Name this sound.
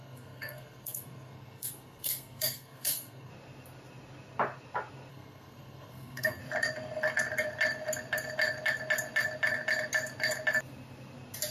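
spoon stirring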